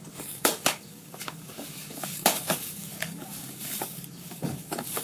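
Iron crowbar prying at the plastic lid of a used car battery: a series of sharp cracks and knocks as the plastic casing gives, the loudest about two and a half seconds in and two close together near the end.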